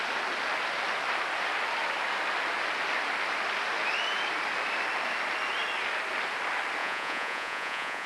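Live audience applauding and laughing steadily.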